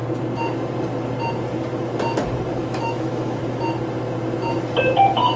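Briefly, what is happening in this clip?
Steady low hum of running cystoscopy equipment.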